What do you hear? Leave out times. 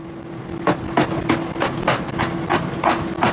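Clear plastic storage bins and fridge drawers being handled: a run of slides, knocks and sharp plastic clacks and taps, one after another.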